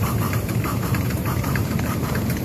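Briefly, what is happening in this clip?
Miniature ride-on train rolling past, its wheels clicking rapidly over the rail joints under a steady low running hum.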